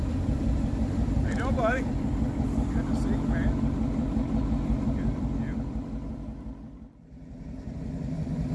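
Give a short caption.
A car engine idling steadily.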